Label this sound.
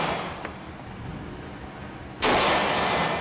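pistol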